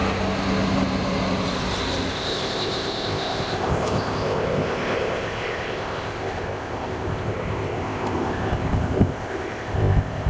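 Heavy truck driving past on the road, a steady engine and tyre noise.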